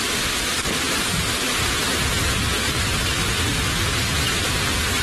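Steady outdoor background hiss, with a low rumble coming in from about a second in.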